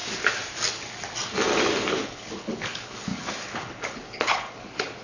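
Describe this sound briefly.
Eating sounds from a roast lamb meal: chewing and mouth noises, with scattered small clicks and crackles of gloved hands pulling at the meat.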